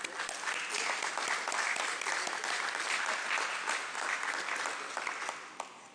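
Applause from a small gathering: separate hand claps that start at once, keep up steadily and die away near the end.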